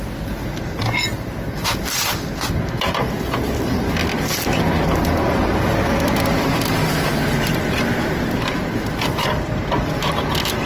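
Scattered clicks, knocks and scrapes of a metal tool and gloved hands working at a car's wheel cover, in two clusters near the start and near the end. Between them a steady rushing noise swells and fades.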